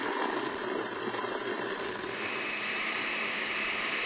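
Countertop blender running, crushing ice and whole cranberries in juice and yogurt. The choppy, uneven churning settles about halfway through into a steady whine as the mixture turns smooth.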